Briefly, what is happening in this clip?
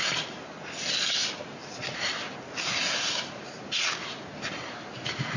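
Silicone spatula stirring dry glutinous rice flour and sugar in a mixing bowl: a run of short, irregular scraping strokes through the powder and against the bowl.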